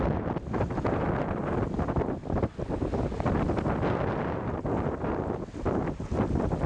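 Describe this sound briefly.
Strong wind blowing across a camcorder's microphone: a loud, continuous rush of noise, heaviest in the low end, that swells and dips unevenly with the gusts.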